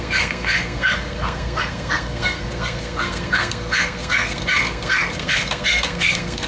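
Birds calling in a rapid, steady series of short calls, about three a second, with a faint steady hum underneath.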